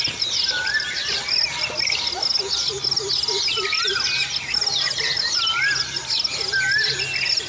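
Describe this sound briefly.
A faint dawn chorus of many small birds chirping and trilling together.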